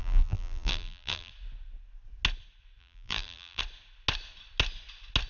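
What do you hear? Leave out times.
Semi-automatic pistol fired in quick strings of shots, about thirty in all.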